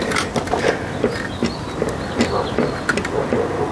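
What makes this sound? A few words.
wheel hub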